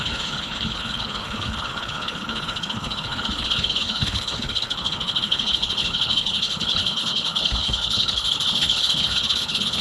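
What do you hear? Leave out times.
A garden-scale model goods train running on its track.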